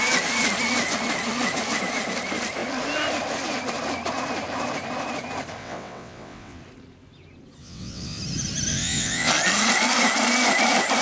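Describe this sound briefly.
Electric RC monster truck's brushless motor whining at full throttle as the truck hydroplanes across water, over a steady hiss of spray.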